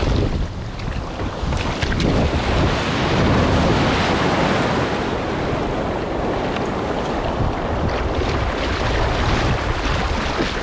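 Breaking surf and churning white water washing around a kayak in the shallows, with heavy wind rumble on the microphone. The wash swells loudest about three seconds in.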